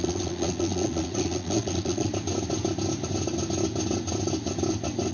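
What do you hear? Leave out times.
Engine of a John Deere pulling tractor running loudly while standing still.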